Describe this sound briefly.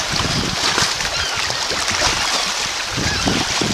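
Sea water lapping and sloshing around a kayak, with occasional low paddle splashes, and seabirds at the cliffs giving short high calls.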